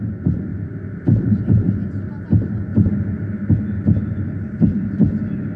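Dramatic suspense cue played for a TV show's decision moment: a low heartbeat-like thump repeating evenly about two and a half times a second over a steady hum.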